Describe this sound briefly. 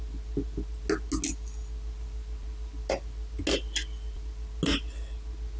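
Small sharp clicks and taps of a thin pry tool against a smartphone's internals as flex cable connectors are popped off the board. The clicks are irregular, about a dozen.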